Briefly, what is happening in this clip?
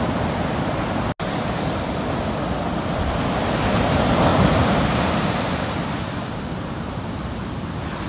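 Sea surf breaking and washing up onto a sandy beach.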